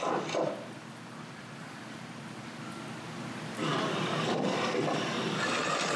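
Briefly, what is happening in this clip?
Phone livestream audio of a night-time street during unrest, played back in a courtroom: street noise and indistinct sound of the scene in two louder stretches.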